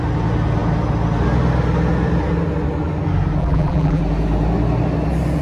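Large diesel engine running steadily close by, a deep continuous drone whose lowest rumble grows heavier about three and a half seconds in.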